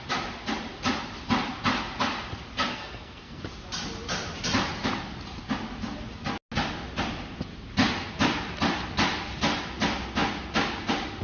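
Rapid, regular knocking like hammering, about three blows a second, keeping a steady beat throughout.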